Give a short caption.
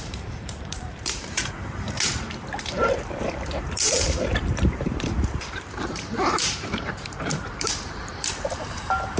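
Wood fire crackling and popping in a steel fire pit, with sharp pops scattered through. Later, hands swish and rub vegetables in a steel bowl of water, with small splashes.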